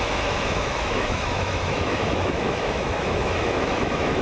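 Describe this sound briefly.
Loud, steady rush of freefall wind buffeting a helmet-mounted camera's microphone during a skydive.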